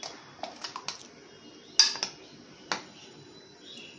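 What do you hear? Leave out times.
Steel spoon clinking and scraping against a serving bowl and a plastic cup as a milky dessert is spooned out, in scattered sharp clinks.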